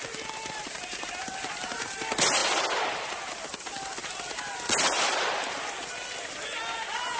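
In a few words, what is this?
gunshot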